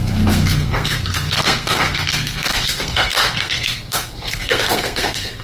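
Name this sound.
plastic film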